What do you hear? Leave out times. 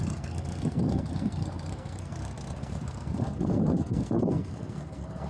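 A Morris Minor convertible's engine running as the car pulls away, fading out.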